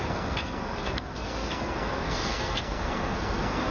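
Steady city road traffic noise.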